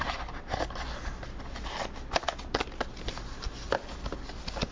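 A small cardboard battery box being handled and its taped flaps opened: irregular clicks, crackles and scrapes of cardboard, over a steady low hum.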